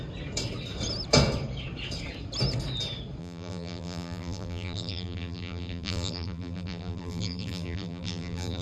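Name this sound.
budgie chick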